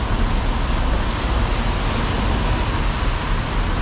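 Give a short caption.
Traffic on a wet city street: a steady wash of tyre and engine noise.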